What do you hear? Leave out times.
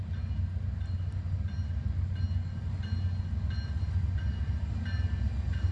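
Norfolk Southern freight train's diesel locomotives, a GE C44-9W leading EMD SD70M, SD70M-2 and two SD50E units, passing close with a steady low engine rumble.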